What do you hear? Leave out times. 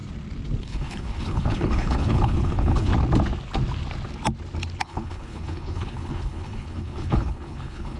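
Low wind rumble on the microphone with the noise of a mountain bike riding over rough trail.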